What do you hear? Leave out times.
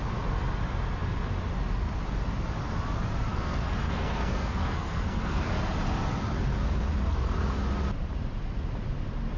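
City traffic on a wide road.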